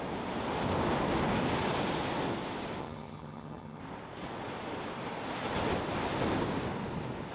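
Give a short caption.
Ocean surf breaking on a sandy beach: waves crash and wash up the shore in swells of rushing noise that rise and fade.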